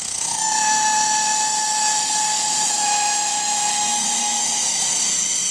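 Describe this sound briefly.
Wood lathe running with a steel scraper hollowing the inside of a spinning walnut burl cup.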